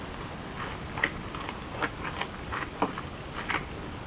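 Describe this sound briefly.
Close-up chewing and biting of a mouthful of ginger-fried pork and rice, soft wet clicks and light crunches. A few sharp isolated clicks come first.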